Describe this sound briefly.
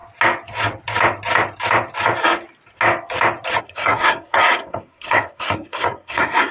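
Chef's knife rapidly slicing a green onion into thin rings on a wooden cutting board.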